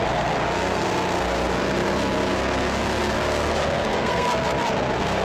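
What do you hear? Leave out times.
Honda GX270 single-cylinder four-stroke engine of a Sodi RT8 rental kart, running hard under load and heard loud from the driver's seat. Its pitch holds fairly steady, dipping slightly a couple of times as the kart goes through the corners.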